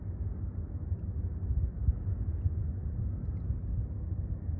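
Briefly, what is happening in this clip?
Low, steady rumble of a passing bulk-carrier freighter's engine.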